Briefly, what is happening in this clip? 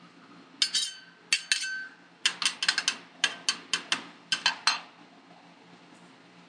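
Metal ice cream spatulas clacking and scraping against a steel cold plate, with a series of sharp metallic strikes that ring briefly.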